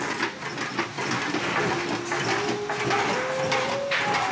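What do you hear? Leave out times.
Steel sheet being curved round the roller of a bending machine to form a tandoor body: continuous metallic scraping, creaking and knocking.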